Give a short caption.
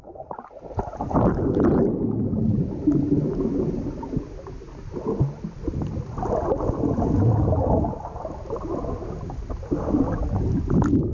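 Sea water sloshing and splashing around a GoPro HERO5 held at the surface.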